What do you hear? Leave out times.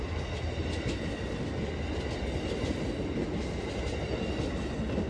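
Amtrak passenger train led by a GE P42DC Genesis diesel locomotive approaching and passing.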